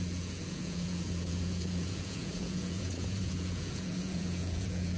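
Toyota Hilux Tiger pickup's engine idling steadily, an even low hum.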